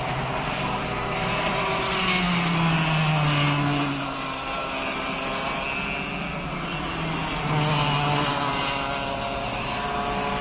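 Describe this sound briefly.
Several cadet racing karts' small engines buzzing as they race past, their pitch repeatedly rising under acceleration and dropping off into the corners.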